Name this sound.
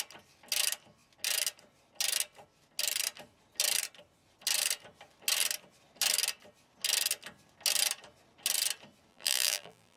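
ratchet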